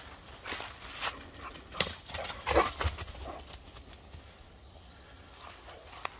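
Footsteps in a thick layer of dry fallen leaves, several uneven crunching steps in the first half, then quieter.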